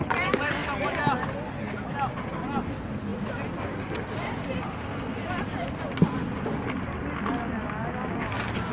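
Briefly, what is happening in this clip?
Scattered voices calling out over a steady outdoor background at a baseball game.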